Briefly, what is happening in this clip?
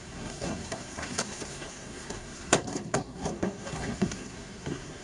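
4x4's engine running steadily at low speed as it crawls along a rough dirt trail.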